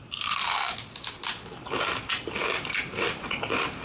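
A crisp bite into a raw celery stalk close to the microphone, then crunchy chewing with sharp crunches several times a second.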